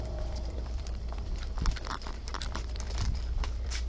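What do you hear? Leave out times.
Hand-held phone being carried while walking.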